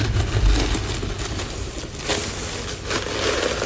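Canvas dust bag rustling and crinkling in gloved hands as a handbag is drawn out of it, in several soft swells.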